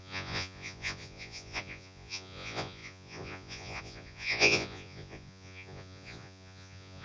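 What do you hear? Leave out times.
A cat crunching dry kibble.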